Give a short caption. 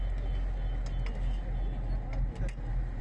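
Steady low mechanical rumble, like a running engine.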